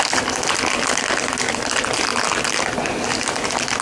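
Clear plastic packaging crinkling and rustling as it is pulled open and worked off a CB antenna's parts, an irregular run of quick crackles.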